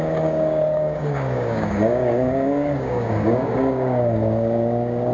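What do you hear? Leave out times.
Lada Niva's engine held at high revs as it pushes through deep mud.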